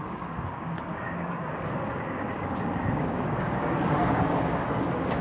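Outdoor street noise: traffic passing on the road, growing louder toward the end, with indistinct voices in the background.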